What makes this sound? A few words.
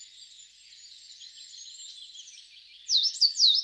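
bird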